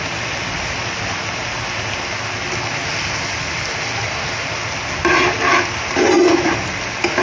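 Chicken drumsticks simmering in a thick spicy sauce in a frying pan, with a steady bubbling sizzle. From about five seconds in, a few louder scrapes and knocks as metal tongs turn the drumsticks in the pan, the loudest a little later.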